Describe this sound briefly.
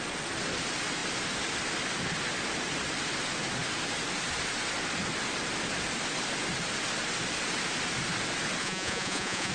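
Torrential rain and severe thunderstorm wind, heard from inside a vehicle as a loud, steady rush of noise that hardly changes.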